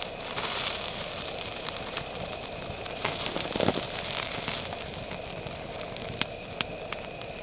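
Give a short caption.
Wood fire crackling in a small fire pit: irregular sharp pops and snaps, with a few louder bursts of crackling, over a steady hiss.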